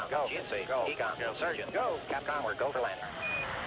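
Intro soundtrack: a voice talking for about three seconds, then a rushing noise for the last second or so, which cuts off sharply.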